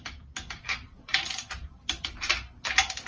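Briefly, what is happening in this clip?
Socket wrench ratcheting in short, irregular runs of sharp clicks as the nuts on an air-cooled VW engine's oil pump cover plate are tightened to torque.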